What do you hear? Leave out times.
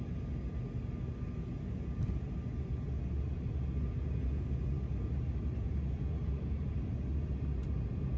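Cabin noise of an Embraer 195 airliner on approach: a steady low rumble of airflow and its GE CF34-10E turbofan engines.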